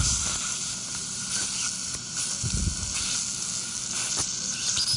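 Surgical suction tip running steadily with a high hiss, with a few brief crackles as it draws up blood and fluid at the surgical site.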